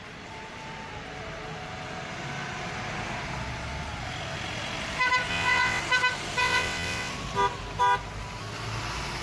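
Truck engines rumbling, growing louder as a line of goods trucks approaches and passes. About halfway through, a quick run of short horn toots, then two more shortly after.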